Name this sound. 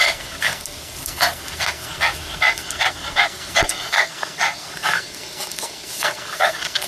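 dog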